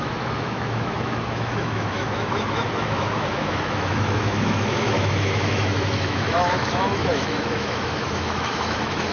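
City street traffic running steadily, with a vehicle's low rumble swelling to its loudest about four to five seconds in and then easing off; faint voices underneath.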